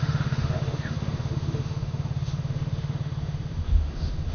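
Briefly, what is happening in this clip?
A small engine running steadily with a fast, low putter that slowly fades.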